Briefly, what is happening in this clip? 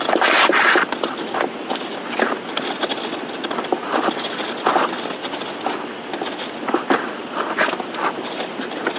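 A craft knife's blade cutting a paper stencil on a cutting mat: irregular small scratches and ticks as the point scores and pierces the paper.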